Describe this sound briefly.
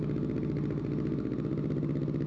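Kawasaki Vulcan S 650's parallel-twin engine idling steadily in neutral after a cold start, through a Delkevic full exhaust system with a 21-inch bull-nose silencer.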